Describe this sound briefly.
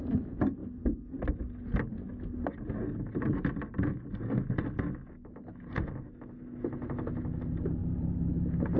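Knocks, clicks and rustling of gear being handled in a cramped racing cockpit over a steady hum that fades in and out.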